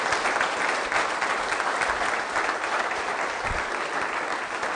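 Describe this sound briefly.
An audience applauding a finished speech, the dense clapping starting at once and tapering off slowly.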